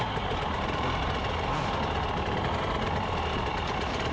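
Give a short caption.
2021 Husqvarna TE 300i two-stroke dirt bike engine running under load on a rough trail, revving up and down as the rider works the throttle, with rattling and wind noise picked up by the front-fender mount.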